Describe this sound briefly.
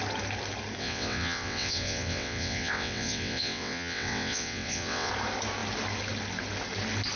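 Urad dal vadas deep-frying in hot oil in a steel kadai: a steady sizzle with scattered crackles and pops.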